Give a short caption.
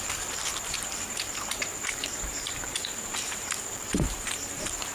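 Two people chewing and eating egg rolls, with scattered small wet mouth clicks and lip-smacking and the rustle of their paper wrappers.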